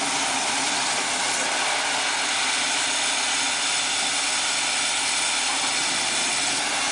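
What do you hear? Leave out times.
Serra Africa SL 160 horizontal band sawmill running loud and steady, its band blade cutting through a large oak log about 1.4 m thick.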